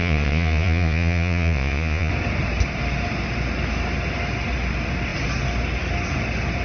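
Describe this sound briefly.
Steady rumble and hiss of an automatic tunnel car wash's machinery, with spinning cloth brushes and water spray, heard through a glass viewing window.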